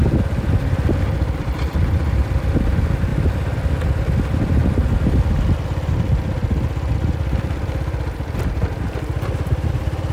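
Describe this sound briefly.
Honda Wave underbone motorcycle's single-cylinder four-stroke engine running while cruising at low speed, a steady low rumble mixed with road and wind noise on the microphone.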